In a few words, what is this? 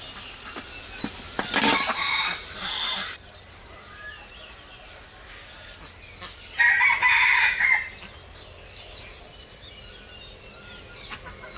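rooster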